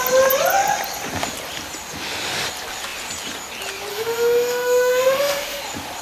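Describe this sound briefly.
Spotted hyena whooping.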